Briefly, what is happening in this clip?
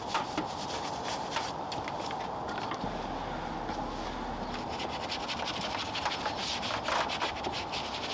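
Bristle detailing brushes scrubbing soapy, foam-covered engine-bay plastics and hoses: continuous scratchy rubbing with frequent sharp ticks and knocks as the brushes hit the parts.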